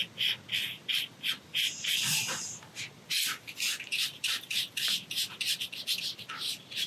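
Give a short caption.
Paintbrush rubbing and dabbing opaque watercolour onto paper: a fast run of faint short strokes.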